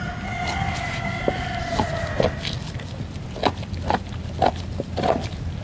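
A Doberman gnawing on a raw deer spine, giving a string of sharp bone cracks in the second half, the loudest a little before the end. A rooster crows in the background for about two and a half seconds near the start.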